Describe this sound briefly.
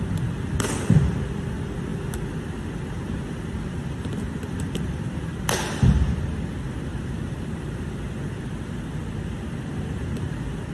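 Sharp smacks and dull thuds of a changquan wushu routine: hand slaps, stamps and landings on the carpeted floor. They come in about five clusters over a steady background hum.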